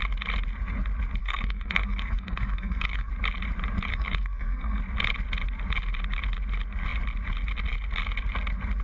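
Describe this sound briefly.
Mountain bike rolling fast down a loose gravel and stone track: tyres crunching and the bike rattling with many small clicks, under a steady low rumble of wind on the camera's microphone.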